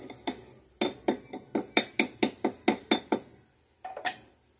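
Rapid metallic tapping on a steel ring mandrel holding a gold ring, about four or five ringing strikes a second, shaping the ring. The strikes stop about three and a half seconds in, and a short cluster of fainter taps follows.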